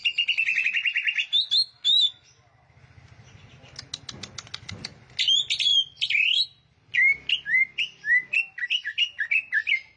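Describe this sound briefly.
Caged green leafbird (cucak ijo) singing in phrases with short pauses between them. The phrases are runs of about eight quick downslurred whistled notes, a fast rattle, and a buzzy trill.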